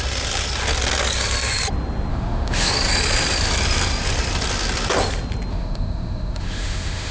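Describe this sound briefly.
The electric motor of a Tamiya TT-01D radio-controlled drift car whines, rising and falling in pitch as the throttle is worked, with short breaks.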